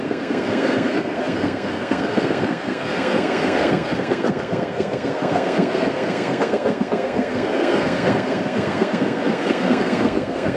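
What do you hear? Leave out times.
Heritage steam-hauled passenger train running on the rails: a steady, loud rolling noise of wheels and carriages.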